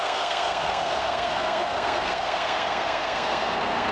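Stadium crowd noise during a football play: a dense, steady wash of many voices with no single voice standing out, heard through a TV broadcast.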